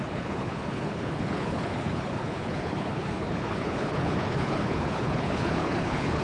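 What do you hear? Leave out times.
Ocean surf breaking and washing over sand and rocks.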